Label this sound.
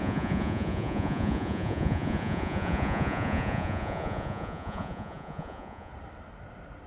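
train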